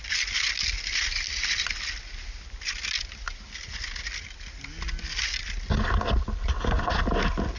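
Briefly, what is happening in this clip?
Footsteps crunching and scraping on loose, broken volcanic lava rock, with scattered clicks of small stones.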